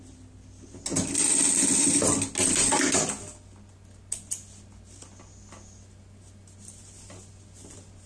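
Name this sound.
sewing machine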